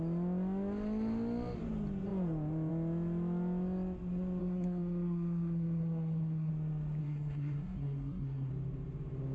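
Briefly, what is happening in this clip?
Honda Civic Nouva's engine heard from inside the car under acceleration.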